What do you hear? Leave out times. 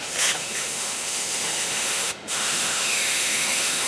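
Scattered clicks and clinks of hand tools on engine parts.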